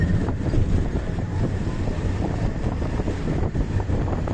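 Steady low rumble of a moving vehicle, with wind blowing across the microphone and a few faint knocks.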